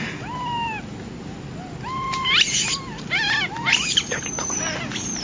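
Long-tailed macaques calling: a run of short, high, arching coos and squeals, several overlapping, thickest in the middle.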